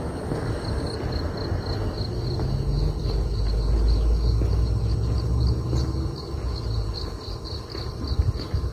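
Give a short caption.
Rural outdoor ambience with an insect chirping high and evenly over a low rumble.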